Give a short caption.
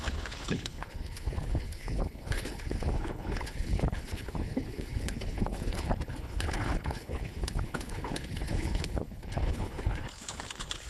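Mountain bike ridden fast down a rough dirt and rock trail, heard from a camera on the rider: a continuous rush of tyre and wind noise with frequent knocks and rattles from the bike over bumps and roots.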